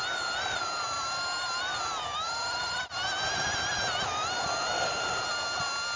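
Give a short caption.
Snowmobile engine running at high revs, its whine rising and falling with the throttle.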